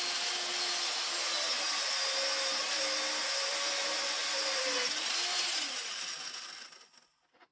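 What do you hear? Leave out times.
Magnetic drill's motor running as a half-inch twist bit in a drill chuck cuts through steel plate.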